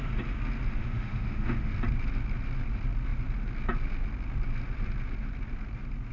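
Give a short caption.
A car driving, heard from a hood-mounted camera: steady engine and road rumble.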